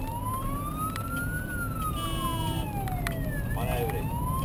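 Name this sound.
fire engine siren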